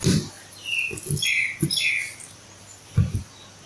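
Chef's knife cutting through ham onto a wooden cutting board: one sharp knock about a quarter second in, then a few softer taps. Small birds chirp in the background.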